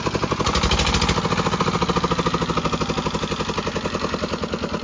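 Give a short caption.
Diesel engine of a stone-powder crushing machine running steadily with an even pulsing beat, just brought back to life after repair. It runs unloaded, with the crusher head not yet fitted.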